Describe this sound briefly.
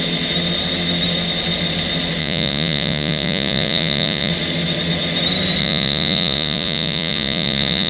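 Self-built Aeroquad quadcopter's electric motors and propellers whining steadily in flight, heard from a camera mounted on the frame. The pitch of the whine wavers a little as the motor speeds change.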